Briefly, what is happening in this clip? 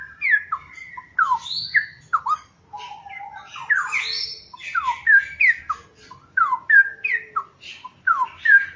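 Straw-headed bulbul (cucak rowo) singing: a long run of rich, liquid whistled phrases, quick notes gliding up and down, in bursts broken by brief pauses.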